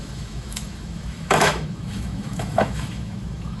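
Handling noises while potting plants: a faint click, then one sharp knock about one and a half seconds in, and another smaller click near the end, over a low steady background.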